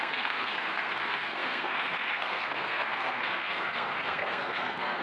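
Audience applauding, a dense clatter of many hands clapping that dies down at the end.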